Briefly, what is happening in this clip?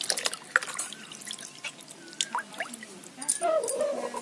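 Water sloshing and splashing in a plastic bucket as small fish are washed by hand, with irregular drips and splashes.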